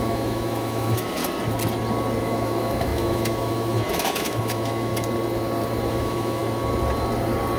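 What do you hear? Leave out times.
1986 Kirby Heritage II upright vacuum running steadily: an even motor hum with a fixed whine over it, and scattered short crackles as the crunchy debris on the rug is picked up.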